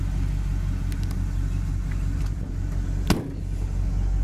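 A pickup's door slams shut once, a single sharp bang about three seconds in, over a steady low hum.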